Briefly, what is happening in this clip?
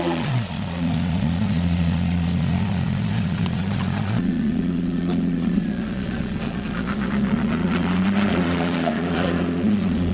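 Off-road Jeep engine working hard as the Jeep climbs a steep rock ledge, revving up and down with the throttle.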